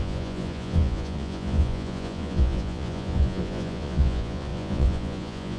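Steady rain on a car windshield with the wipers going, a low thump at each wiper stroke repeating evenly about every 0.8 seconds.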